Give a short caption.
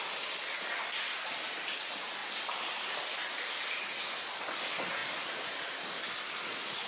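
Steady rushing hiss of water dripping and running inside a rock tunnel, with footsteps on the wet floor.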